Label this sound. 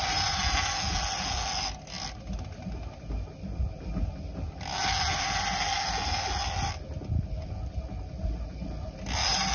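fishing reel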